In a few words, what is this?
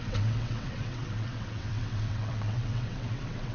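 pickup truck engine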